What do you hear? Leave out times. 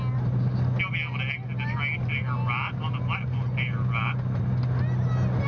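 Engine of an open-air park tour train running steadily under load, a constant low drone, with voices over it.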